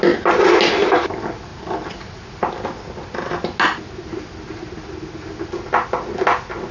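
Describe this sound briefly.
A screwdriver and small metal and plastic parts handled on a wooden board while a switch is screwed onto a small wooden stand: scattered clicks, taps and short scrapes.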